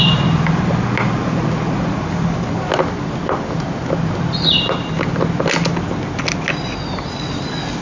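Scattered small clicks and taps of a screwdriver and plastic parts as hands work at a motorcycle's intake air temperature sensor and its connector. A bird chirps briefly twice in the background.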